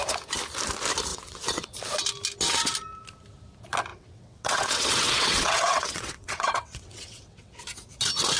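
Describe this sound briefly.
Plastic bag crinkling and rustling in several bursts, with aluminium pots and parts of a Trangia spirit-stove cook set clinking and knocking together as it is unpacked and assembled.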